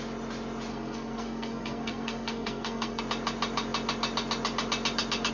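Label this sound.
toy steam engine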